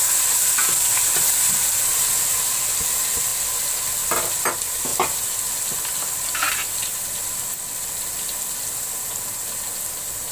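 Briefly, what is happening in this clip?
Garlic paste frying in hot cooking oil in a steel pot: a steady sizzling hiss that slowly fades.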